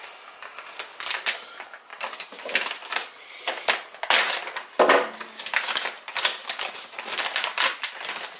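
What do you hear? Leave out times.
A plastic parts bag crinkling and rustling in irregular bursts as it is handled and opened to get an RC wheel rim out.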